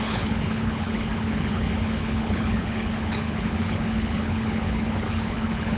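Kitten purring faintly while kneading and pulling at a plush blanket, with soft scratches of claws in the fabric about once a second.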